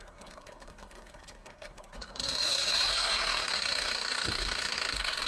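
Air-ride suspension being let down: after about two seconds a loud, steady hiss of air dumping from the rear air bags starts and keeps going, with a couple of low thumps as the truck settles.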